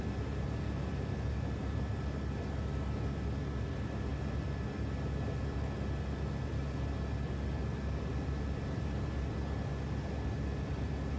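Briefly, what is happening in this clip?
News helicopter in flight, heard from inside the cabin: a loud, steady rotor and engine drone with a thin high whine over it.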